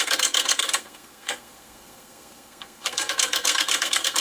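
Rotary decade switch on a Keithley 260 nanovolt source being spun quickly back and forth, a rapid run of detent clicks for about a second. A single click follows, then another rapid run about three seconds in. The switch is being exercised to wipe its dirty contacts clean.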